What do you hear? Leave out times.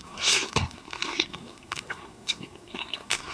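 Close-miked eating: chewing and biting into sauce-coated chicken wings and a sausage, with many sharp, wet mouth clicks scattered irregularly throughout.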